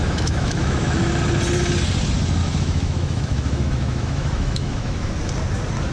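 Hero XPulse 200's single-cylinder engine idling steadily through an aftermarket slip-on silencer that is held onto the header pipe by hand to test its sound.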